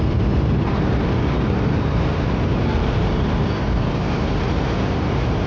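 City street traffic noise: a steady rumble of passing vehicles.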